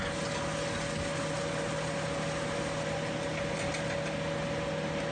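Steady machine hum with a constant pitched drone, broken by a few faint clicks.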